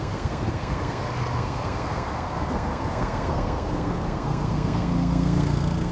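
Steady street traffic noise: a low rumble of passing vehicles and engines, swelling a little about four and a half seconds in.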